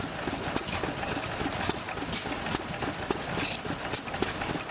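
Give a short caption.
Vintage stationary engines running together, making a steady, rapid clatter of knocks that keeps going without a break.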